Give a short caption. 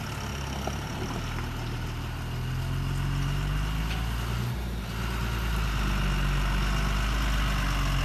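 Tata 1618 4x4 tipper truck's diesel engine working through deep mud, its pitch rising and falling as the throttle is worked.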